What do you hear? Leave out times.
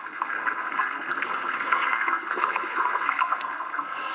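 Scuba regulator breathing heard underwater.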